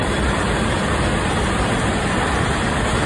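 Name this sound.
water park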